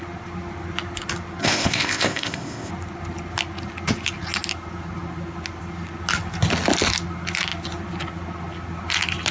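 Plastic packaging and packing material crinkling and rustling in short spells, with small clicks, as items are handled in a cardboard shipping box. The loudest rustle comes near the end.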